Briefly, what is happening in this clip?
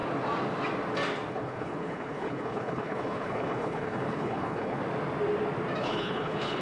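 Steady rushing noise with a faint hum throughout, the worn noise floor of an old analogue video soundtrack.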